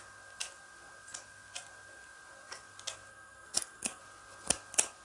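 Barber scissors snipping close to the microphone: about ten crisp, faint snips at uneven spacing.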